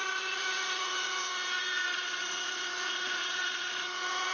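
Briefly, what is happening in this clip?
Dremel rotary tool with a cut-off disc cutting into a metal screw. Its motor whine holds steady, with a harsher high hiss while the disc bites.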